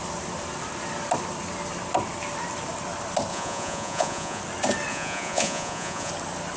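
Six sharp chops of a short-handled hand tool biting into the wooden log of a dugout canoe hull as it is hollowed out by hand, spaced roughly a second apart.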